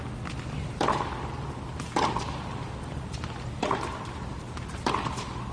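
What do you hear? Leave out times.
A tennis ball struck back and forth by racquets in a baseline rally.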